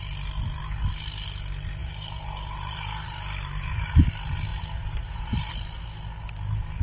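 A low steady rumble with a few short thumps of wind buffeting the microphone, the loudest about four seconds in, over a faint outdoor hiss.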